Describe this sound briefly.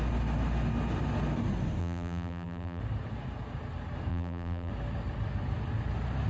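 A 3.5 cubic-metre self-loading concrete mixer's diesel engine running steadily as the machine is driven and manoeuvred.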